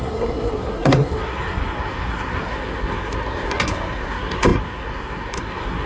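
A wooden slide-out drawer being pulled out on metal drawer slides from under a van's bed platform. There is a sharp knock about a second in, and another knock about four and a half seconds in.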